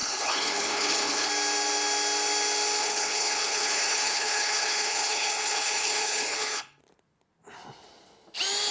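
Hilti SFE 2-A12 12-volt cordless drill driver driving a wood screw into a beam. The motor whine rises quickly and holds steady for about six seconds, then stops. A shorter second run follows, and its pitch drops near the end.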